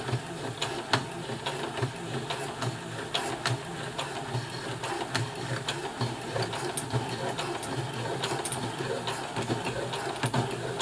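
Brother FS60X computerised sewing machine stitching slowly through a thick, many-layered denim jeans hem: a steady motor hum with light ticks from the needle mechanism.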